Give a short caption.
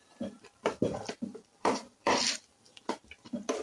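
A wooden stirrer knocking and scraping against the sides of an aluminium cooking pot as thick soup is stirred, in a run of irregular short knocks, a few of them sharper and louder.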